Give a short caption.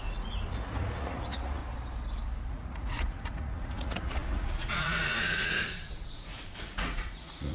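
Low wind rumble on a handheld camera's microphone while walking.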